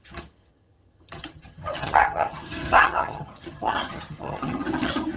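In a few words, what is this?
dog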